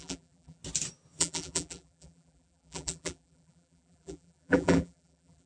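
Scattered clicks and clatter of hands turning nuts and a wrench on the steel threaded rods of a RepRap Prusa Mendel frame, with a louder knock about four and a half seconds in.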